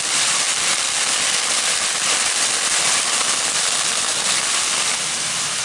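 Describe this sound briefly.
Food sizzling in hot oil in a nonstick pan, with light scraping from a silicone spatula stirring garlic, chilies and dried shrimp.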